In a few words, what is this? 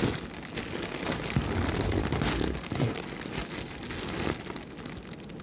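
foil balloon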